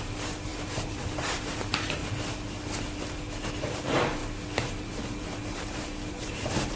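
Sourdough bread dough being kneaded by hand on a plastic board: soft scattered knocks and rubbing, the loudest about three and a half seconds in, over a faint steady hum.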